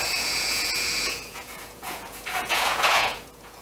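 A steady high whine for about a second and a half, then a person breathing out a long puff of vape vapor.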